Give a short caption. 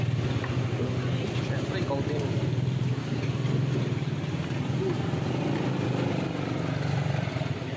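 Roadside traffic.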